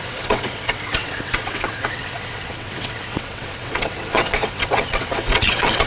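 Clinks and knocks of a hand water pump being worked and cups being filled, sparse at first, then denser and louder about three and a half seconds in, over a faint steady low hum.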